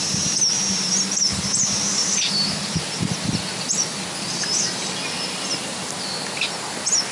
LA, USA - CicadaBirdDay
We spotted a white ibis and parked on Rookery Road for a couple of minutes. I recorded two moments on my cell phone during this time outside.
Breaux Bridge, LA, USA